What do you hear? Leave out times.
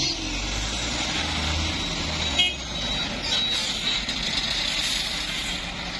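Heavy diesel truck engines running.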